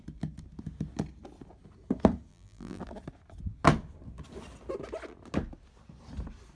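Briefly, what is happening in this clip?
Paperback books being handled and moved about on a table.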